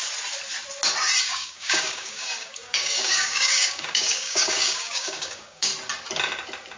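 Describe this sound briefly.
Perforated steel skimmer stirring and scraping thick curry masala in a steel wok, metal rasping on metal in irregular strokes, over the gravy sizzling in hot oil.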